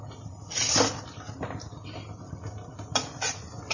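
Metal spatula scraping food out of a steel kadhai, with one longer scrape about a second in and a few sharp clanks and taps against the pan and bowl near the end.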